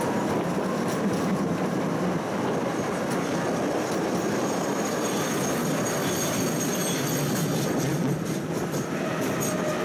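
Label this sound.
siren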